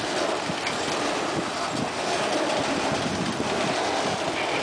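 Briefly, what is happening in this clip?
Freight train of enclosed autorack cars rolling past close by: steel wheels running over the rails in a steady rattling rush, with irregular clicks and clanks as the wheels cross rail joints.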